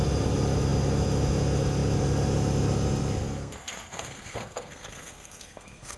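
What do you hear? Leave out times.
Quad bike (ATV) engine running steadily.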